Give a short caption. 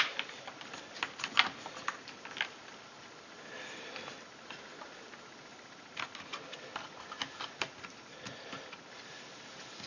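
Scattered light clicks and taps of hands and a tool on the plastic housing of a Husqvarna chainsaw as its recoil starter cover is worked loose.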